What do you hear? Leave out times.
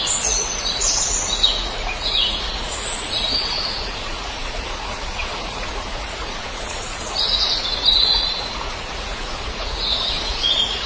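Small birds chirping in short scattered calls over a steady background hiss.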